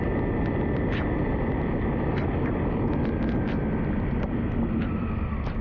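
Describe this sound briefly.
Yamaha WR155's single-cylinder engine running as the bike rolls along a rain-soaked road, under a steady rush of wet-road and riding noise.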